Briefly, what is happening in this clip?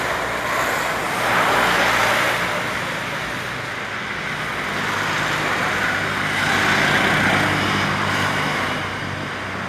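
Road traffic: a steady engine hum under the noise of vehicles passing, swelling and fading several times.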